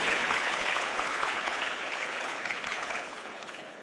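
A large audience applauding. The applause fades gradually from about three seconds in, down to a few scattered claps.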